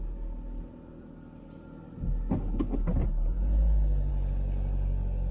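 Camper van engine rumbling at low speed, heard from inside the cab. It drops quieter for a second or so, a quick series of knocks comes about two and a half seconds in, and then the engine picks up again.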